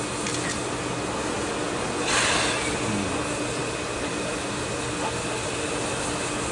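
Standing C56 steam locomotive hissing steam steadily over a low steady hum, with short, louder bursts of hiss about two seconds in and again near the end.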